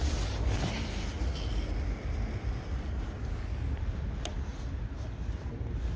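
Wind rumbling on the microphone, with two sharp clicks, one about half a second in and one past three and a half seconds in.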